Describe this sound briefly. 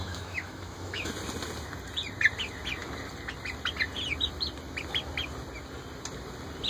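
Eight-week-old Ameraucana chicks peeping and chirping, many short calls in quick, scattered runs, with now and then a brief flutter of wings.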